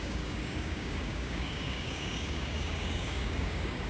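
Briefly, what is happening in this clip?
Urban street ambience.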